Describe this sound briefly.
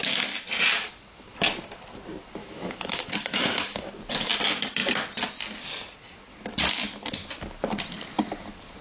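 Plastic LEGO bricks clicking and clattering as pieces are picked from a loose pile and pressed onto a base plate, in irregular clusters of small clicks.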